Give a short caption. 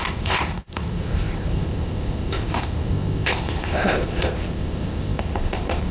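Small clicks and taps of kitchen containers being handled on a countertop: a spice jar's top opened and a plastic measuring spoon scooped into cinnamon powder.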